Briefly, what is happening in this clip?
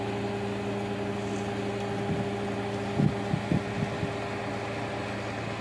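Truck-mounted concrete boom pump running steadily as it pumps concrete, its diesel engine held at an even speed with a steady hum, and a few sharp knocks now and then.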